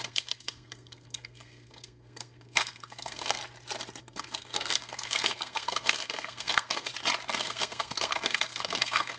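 Foil wrapper of a Pokémon TCG Cosmic Eclipse booster pack crinkling as it is handled and torn open by hand. The crackling is sparse at first and turns dense and louder from about the middle on.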